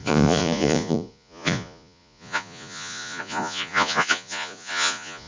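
Card pages with glued fabric edging being handled and pressed flat on a cutting mat: paper rustling and scraping with a few sharp knocks, loudest in the first second. It stops shortly before the end.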